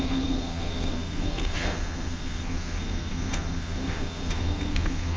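A steady hum with a thin high-pitched whine over a low rumble, and a few faint scattered clicks.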